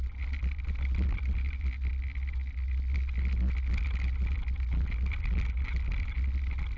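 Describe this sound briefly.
Hardtail mountain bike rolling fast over a bumpy dirt trail, heard from a handlebar-mounted camera: a constant deep rumble of wind and frame vibration, a steady high hum, and frequent rattles and knocks from the bumps.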